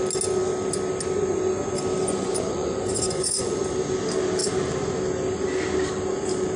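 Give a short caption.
Glass bangles on a wrist clinking now and then as the hand strokes a cat, a few sharp clinks.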